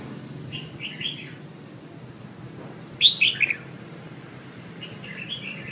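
Caged songbird calling in short chirping phrases: a soft group about a second in, the loudest phrase a little past three seconds with notes stepping down in pitch, and another soft group near the end. A steady low hum runs underneath.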